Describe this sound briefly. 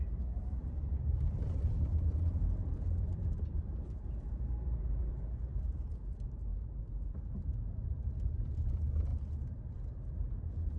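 Mitsubishi Montero Sport's diesel engine pulling uphill under load, heard from inside the cabin as a steady low rumble mixed with tyre and road noise; a faint engine note slowly rises and falls as the revs change.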